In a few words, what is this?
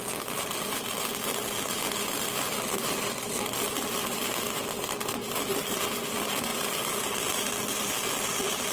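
welding arc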